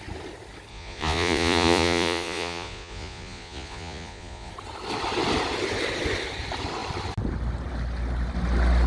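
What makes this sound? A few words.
outboard motor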